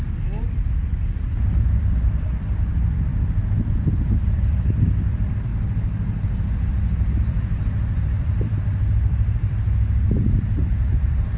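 Narrowboat diesel engine running steadily under way, a low continuous rumble.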